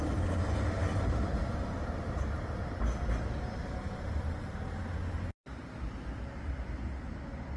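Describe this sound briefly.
Bombardier Flexity 2 tram running on street track.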